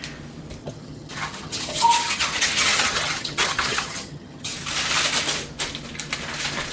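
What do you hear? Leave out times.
Aluminium foil crinkling and rustling as it is folded and wrapped around a whole fish.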